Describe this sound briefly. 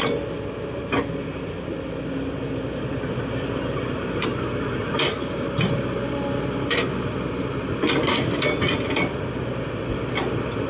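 Kobelco SK200-8 Super X excavator at work.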